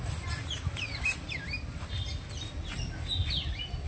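Birds calling, many short chirps and whistles that sweep up and down in pitch, one after another, over a steady low rumble.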